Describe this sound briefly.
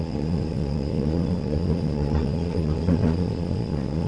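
Cabin noise of a moving electric commuter train: a steady low rumble of the running train.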